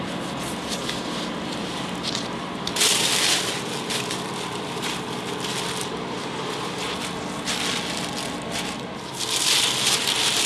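Thin plastic sheet crinkling as it is handled and laid over rows of shaped dough, loudest in two bursts, about two and a half seconds in and again near the end, over a faint steady hum.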